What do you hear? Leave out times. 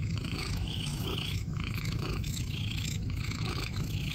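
Long-haired cat purring steadily while being petted, with short bursts of soft rustling as its fur rubs against the hand.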